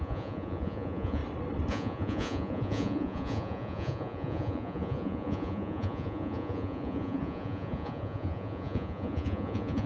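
Indian Railways passenger coaches rolling past close by: a steady rumble of wheels on the rails, with sharp clickety-clack of wheels crossing rail joints, a cluster of clicks about one and a half seconds in and several more near the end.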